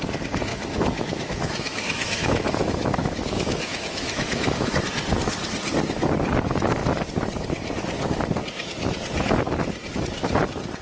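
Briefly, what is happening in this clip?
Passenger train coach running along the track, heard from the coach window: the wheels clatter irregularly over the rails against a steady rush of running noise and wind.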